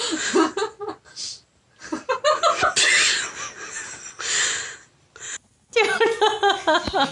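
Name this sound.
laughter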